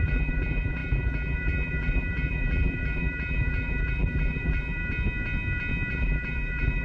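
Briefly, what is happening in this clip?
Union Pacific intermodal freight train led by ES44AC and SD70M diesel locomotives approaching and passing, a steady low rumble of engines and rolling cars.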